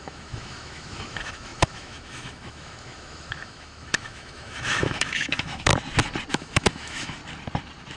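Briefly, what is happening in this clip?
Fabric rustling and rubbing against a body-worn camera's microphone, with many irregular sharp clicks and knocks over a steady rushing noise.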